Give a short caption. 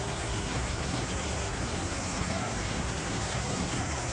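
Steady rushing sound of water, with no rhythm or tone.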